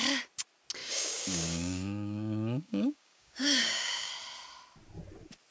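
A man's stifled laughter behind his hand: wheezing breaths with a low, drawn-out voiced hum in the middle, fading off near the end.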